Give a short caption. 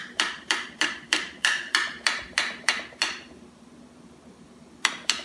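A cockatiel pecking rapidly at the keys of a small toy laptop.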